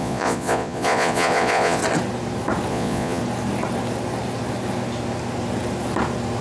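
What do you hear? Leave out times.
Scratching, rubbing and sharp taps on a cardboard box, in irregular bursts.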